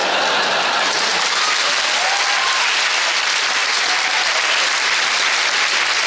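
Theatre audience applauding, breaking out suddenly and holding steady, with laughter among the clapping.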